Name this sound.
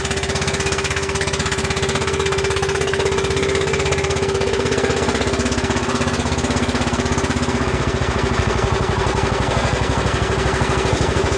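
boat engine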